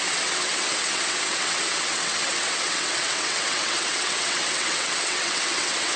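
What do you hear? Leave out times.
Heavy rain falling on a metal canopy roof and wet pavement: a loud, steady, even hiss that does not let up.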